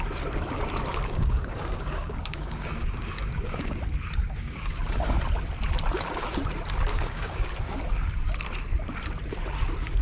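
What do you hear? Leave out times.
Wind buffeting the microphone over sea washing against rocks, an uneven surging noise with a constant low rumble.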